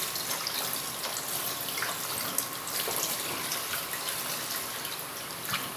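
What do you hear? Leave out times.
Thin stream of ethanol trickling from a plastic measuring jug into a tub of liquid-soap mixture, while a wooden spoon stirs and sloshes the liquid with small splashes.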